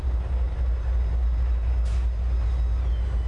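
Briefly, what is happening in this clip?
Freight train boxcars rolling past close by: a steady low rumble of the wagons on the track, with a few scattered metallic clicks.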